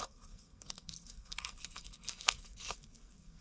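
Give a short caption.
Irregular scraping, crunching and clicking handling noises.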